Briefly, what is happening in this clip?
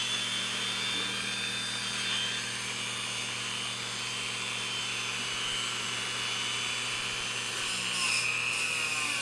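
Small handheld rotary tool with a fine wire-wheel brush whining steadily as it scrubs the edge-connector contacts of a Ford EEC-IV engine computer clean.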